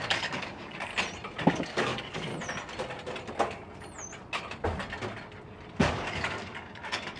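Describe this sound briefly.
Grip cart loaded with metal C-stands rolled over a metal liftgate and into a van's cargo floor: casters rolling with repeated rattling and clanking of the stands and cart frame.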